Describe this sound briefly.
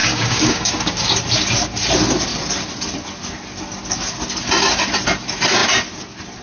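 Water splashing and trickling in a plastic bucket of live mentarang clams, coming in irregular louder spurts over a steady hiss.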